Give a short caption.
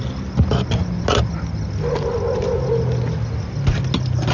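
Insects chirping steadily at a high pitch.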